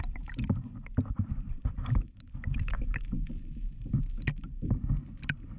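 Water sloshing and slapping against a fishing kayak's hull, with irregular knocks and a low steady rumble.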